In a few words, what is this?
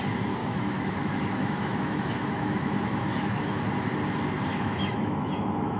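traffic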